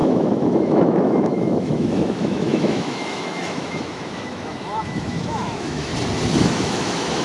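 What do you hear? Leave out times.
Small waves breaking and washing up a sandy beach, with wind on the microphone.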